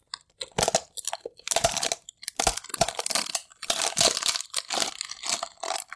Sound effects > Objects / House appliances
sounds of bones breaking with eggshell crackings used audacity playing with pitches and speed, but most importantly: playing with the EQ filter, the main element of adding bass boost to your sound designs.